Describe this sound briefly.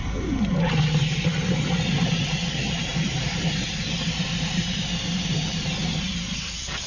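Engine-driven high-pressure drain jetter.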